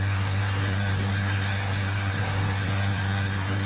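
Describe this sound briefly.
An ATR 72-600's turboprop engines and propellers in flight, heard inside the cockpit: a loud, steady drone with a strong low propeller hum over a constant rush of engine and air noise.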